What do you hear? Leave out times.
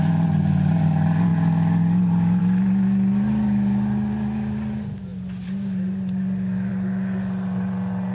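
Off-road race truck's engine running hard on a dirt course, its pitch rising and falling with throttle and gear changes.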